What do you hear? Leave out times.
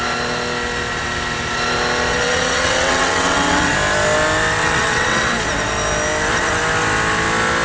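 Revolution 500 race car engine heard from inside the cockpit, accelerating hard through several quick upshifts, its pitch climbing and dropping back at each shift.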